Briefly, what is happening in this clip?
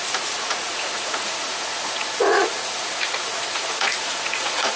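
A cat meowing.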